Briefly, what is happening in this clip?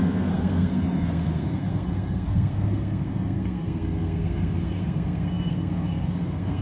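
Hidromek 102S Supra backhoe loader's diesel engine running, its note rising and falling with the throttle as the machine works.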